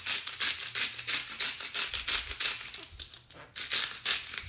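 Hand salt grinder cracking coarse pink Himalayan salt: a rapid run of gritty grinding clicks, with a short pause about three and a half seconds in.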